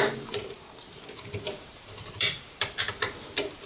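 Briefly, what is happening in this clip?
Irregular clicks and taps of a screwdriver and fingers working the screw terminals of a plastic plug-in relay and its socket, with a few sharper, louder clicks among them.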